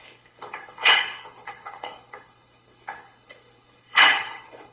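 Metal clanks and rattles from a Yakima HangTight vertical bike rack being handled. Two loud ringing clanks come about a second in and about four seconds in, with lighter clicks and knocks between them.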